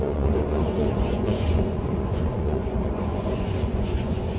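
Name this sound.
subway train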